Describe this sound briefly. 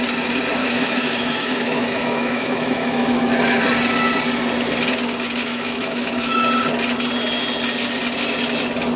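Bandsaw running with a steady motor hum, its blade cutting through material in a series of passes, the hiss of the cut rising and falling as the work is fed in and eased off.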